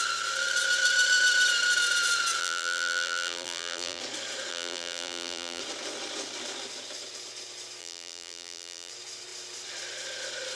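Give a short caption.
Taig lathe parting off a thick mild steel bar with a spring parting-off tool.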